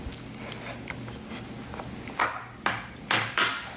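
A plastic mixing bowl and metal fork knocking on a wooden tabletop while slime is worked by hand: four sharp knocks in the second half, over a faint steady low hum.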